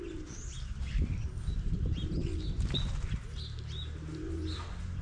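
Mourning dove cooing: three low soft coos about two seconds apart, with small songbirds chirping briefly and high over a steady low rumble.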